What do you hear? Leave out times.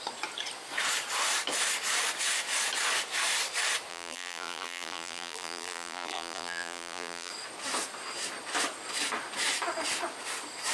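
A hand tool working wood with quick, even back-and-forth rubbing strokes, one after another with short lulls between runs.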